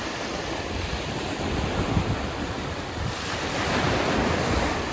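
Gulf surf washing onto a sandy beach, with a wave swelling in about three seconds in. Wind buffets the microphone in low rumbles.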